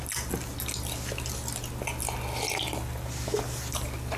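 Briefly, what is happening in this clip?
Close-miked chewing of soft, sticky rice cake filled with sweet red bean paste: scattered small wet clicks and smacks of the mouth.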